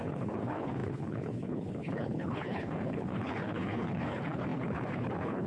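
Wind buffeting the phone's microphone: a loud, steady rushing rumble that cuts off suddenly at the end, with faint voices underneath.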